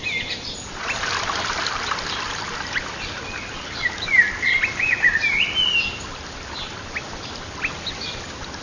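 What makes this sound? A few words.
bird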